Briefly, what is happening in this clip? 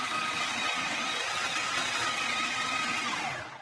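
Food processor motor blitzing frozen onion, celery and carrot in two pulses.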